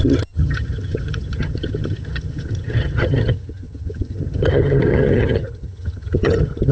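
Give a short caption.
Muffled gurgling and sloshing of water, with scattered short clicks and knocks.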